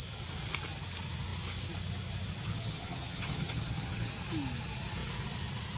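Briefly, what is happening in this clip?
Steady high-pitched drone of an insect chorus, its level shifting slightly now and then, over a low rumble.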